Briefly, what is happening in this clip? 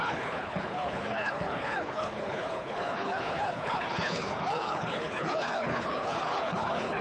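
Field-level soccer stadium ambience: a steady bed of crowd chatter and scattered shouts from voices on and around the pitch.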